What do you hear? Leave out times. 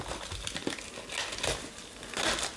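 Plastic wrapping crinkling and tearing as a sealed box of Topps Finest baseball cards is opened by hand and its packs are handled.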